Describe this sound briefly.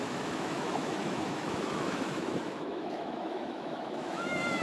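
Water from a small waterfall spilling over a rocky river ledge into a shallow pool.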